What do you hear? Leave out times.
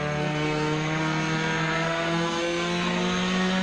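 Four-cylinder Mini Stock race car engine at racing speed, heard from inside the cockpit. The revs climb slowly.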